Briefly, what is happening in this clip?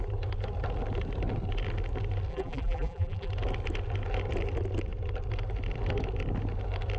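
Gravel bike tyres rolling over a dirt cart track: a steady crunch peppered with many small clicks of grit under the wheels, over a heavy low rumble of wind on the handlebar-mounted microphone.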